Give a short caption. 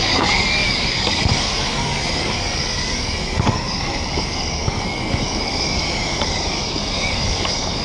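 Small six-rotor hobby drone's propellers whining, several tones wavering up and down in pitch as the motors change speed.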